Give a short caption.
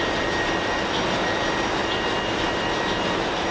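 Engine-room noise of a ship's large low-speed marine diesel main engine running steadily after start-up, a loud, even din with a steady high whine over it.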